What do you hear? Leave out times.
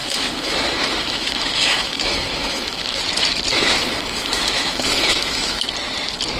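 Mountain bike tyres rolling fast over dirt and loose gravel singletrack, a steady crackling rush, with scattered sharp clicks and knocks as the bike rattles over bumps.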